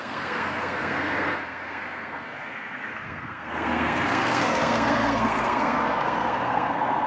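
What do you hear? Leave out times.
Road traffic on a highway: cars and trucks driving past, the rushing tyre and engine noise swelling and fading as each vehicle goes by, several times over.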